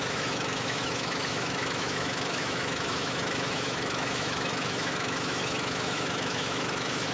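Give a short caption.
Engine of a motorized outrigger boat (bangka) running steadily and loudly at cruising speed, heard from on board, with a continuous rush of noise underneath.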